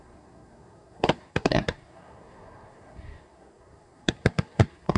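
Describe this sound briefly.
Aerial fireworks going off in three quick volleys of sharp bangs.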